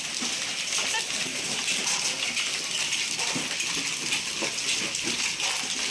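A hailstorm's steady downpour, hail and rain pattering densely on the ground and roof.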